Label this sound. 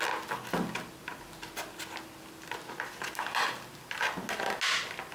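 hand tools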